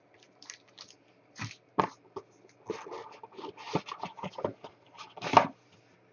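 Trading cards and a cardboard card box being handled: a string of short scrapes, taps and rustles, the loudest about five and a half seconds in.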